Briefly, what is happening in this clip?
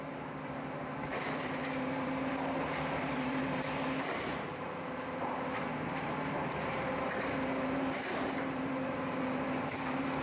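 Rotary-drum garbage truck's compactor running, a steady mechanical drone, with frequent cracking and crunching as bagged rubbish is drawn into the drum and crushed.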